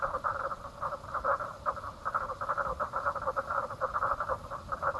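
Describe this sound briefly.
Chorus of many frogs calling at once: a dense, unbroken mass of rapid pulsing calls that keeps up throughout.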